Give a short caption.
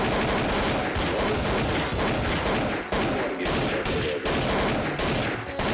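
Automatic fire from several Kalashnikov-pattern rifles, shots coming so fast and overlapping that they run together into a near-continuous rattle with only brief dips.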